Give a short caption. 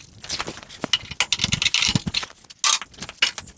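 An adjustable wrench clinking and scraping on the ram-adjustment nut of a power hammer as the nut is tightened: irregular metal clicks, knocks and short scrapes.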